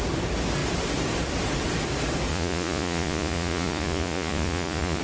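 Waterfall: a loud, steady rush of falling water.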